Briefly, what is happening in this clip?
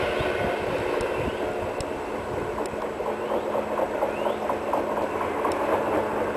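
Railroad maintenance-of-way track machines of an undercutter gang travelling along the rails in convoy: engines running with a steady hum under a dense rattle and clatter of wheels on the track.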